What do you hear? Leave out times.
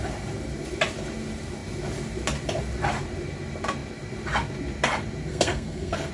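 A metal spoon knocking and scraping against a metal cooking pot while stirring callaloo and chicken.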